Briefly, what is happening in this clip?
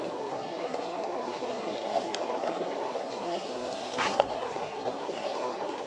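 Choppy water lapping and gurgling steadily against the hull of a Hobie Lynx pedal kayak.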